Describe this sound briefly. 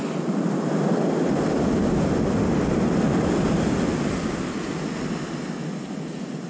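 Surf washing up and receding on a sandy beach in slow swells, with wind on the microphone.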